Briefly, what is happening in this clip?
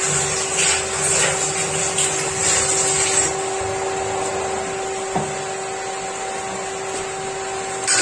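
Gulgule batter fritters sizzling in hot refined oil in a kadhai on low flame, with a fizzy crackle over a steady hum.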